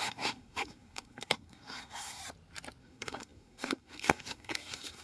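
Irregular clicks and crinkling of gloved hands handling a wire-mesh snake trap and its woven plastic sack wrapping, with a longer rustle about two seconds in.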